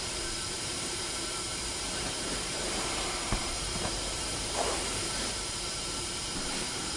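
Tea kettle on its furo brazier simmering with a faint, steady hiss. A few light knocks of utensils being handled, one as a tea bowl is set down on the tatami about three seconds in.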